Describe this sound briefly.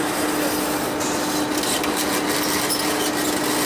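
Large metal lathe turning a heavy steel drum while its cutting tool takes a cut: a steady machine hum with one steady tone, overlaid by frequent small crackling clicks.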